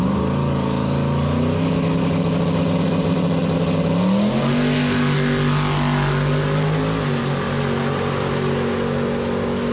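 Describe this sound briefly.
Turbocharged Nissan 240Z drag car rumbling low and steady at the starting line.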